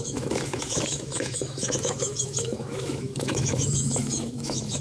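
Scratchy rustling and tapping in a cardboard box as the lid flaps are handled and the nestling birds inside shuffle and scratch on the cardboard floor, with faint quick high-pitched chirps here and there.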